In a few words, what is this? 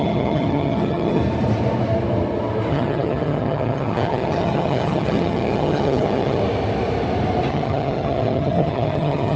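subway train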